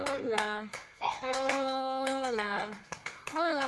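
Singing with long held notes, mixed with sharp claps about three a second.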